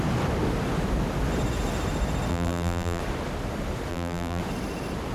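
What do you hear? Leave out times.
Storm at sea.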